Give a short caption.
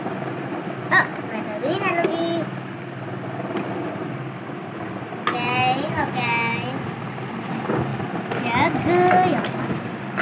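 A young child's high voice exclaiming and babbling at intervals over a steady low hum.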